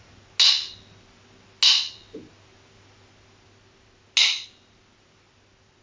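Two wooden sticks tapped together three times in a slow rhythm, with a long silent rest before the third tap.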